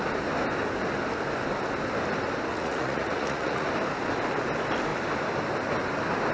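Steady rush of river water along the rocky shore, with wind on the microphone.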